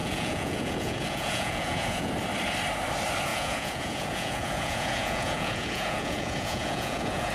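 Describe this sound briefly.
Claas Lexion 530 combine harvester running steadily under load while cutting wheat and unloading grain through its auger, a continuous loud engine and threshing drone.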